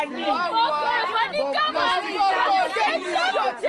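Excited chatter of several women talking and calling out over one another, their voices high and overlapping without pause.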